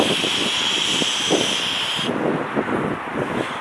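Box-mod vape being fired during a draw: a steady hiss with crackling from the coil, cutting off suddenly a little over two seconds in. Road traffic can be heard faintly behind it.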